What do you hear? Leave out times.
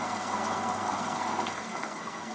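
Bench drill press running steadily, its bit drilling a 3/16-inch rivet hole through a copper boiler barrel and butt strip with a rough, chattering cutting noise.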